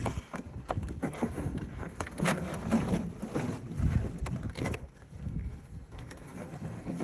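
Irregular thumps, knocks and slaps as large sturgeon are dropped and shifted into a plastic-lined cart, the sharpest hits about 2.3 s in and again around 4 to 5 s in, quieter toward the end.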